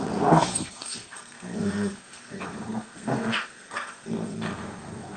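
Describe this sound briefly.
Two dogs play-fighting, growling almost without a break in long rumbling bouts. Several short, sharper and louder cries break in.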